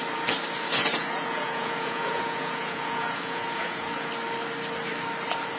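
City street ambience: a steady wash of traffic noise with a constant hum under it, and a couple of brief knocks about half a second in.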